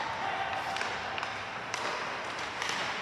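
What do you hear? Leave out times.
Ice hockey play: repeated thuds and sharp clacks of the puck and sticks hitting each other and the boards.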